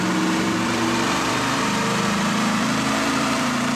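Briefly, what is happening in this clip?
2012 Ford F-150 SVT Raptor's 6.2-litre V8, fitted with a Stainless Works cat-back exhaust and an Airaid cold air intake, running on a chassis dyno.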